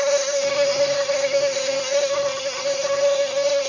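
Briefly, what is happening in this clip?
Vacuum running steadily with a constant whine as it sucks trapped water out of a 90% condensing furnace's PVC flue pipe, which has filled with water because it does not drain properly.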